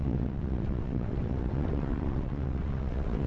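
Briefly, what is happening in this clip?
Steady wind rushing over the microphone of a moving car, mixed with low road and engine rumble.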